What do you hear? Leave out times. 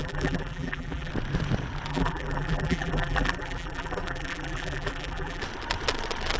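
Wind buffeting the microphone of a camera mounted on a mountain bike as it rides down a wet, rocky track, the bike rattling and jolting over stones and gravel.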